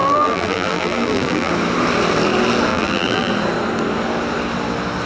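An engine running steadily close by, a low, even hum with street noise around it.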